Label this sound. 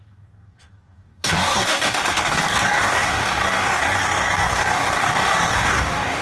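diesel engine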